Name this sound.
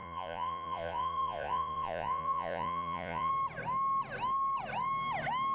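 siren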